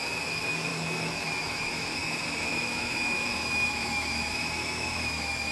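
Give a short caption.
MJX T-10 toy RC helicopter's electric motors and rotors whining steadily at a high pitch as it lifts off and flies, the pitch wavering slightly.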